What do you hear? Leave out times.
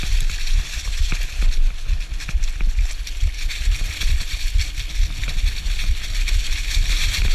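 Mountain bike tyres rolling over a trail covered in dry fallen leaves, rustling and crunching, with scattered clicks and knocks from the bike over bumps. A steady low wind rumble runs underneath.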